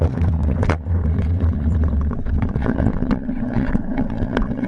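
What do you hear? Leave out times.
Rumbling noise and knocks from an action camera being handled and moved at ground level, with wind buffeting the microphone.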